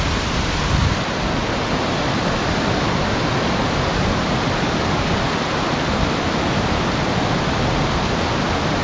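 Waterfall: water sheeting down a tall, steep rock face into a shallow rocky pool, a steady, loud rush of falling water.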